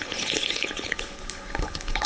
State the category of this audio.
Sound effects > Human sounds and actions